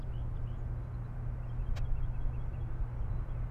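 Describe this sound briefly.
Boeing 767 freighter's jet engines running with a low rumble as it lands.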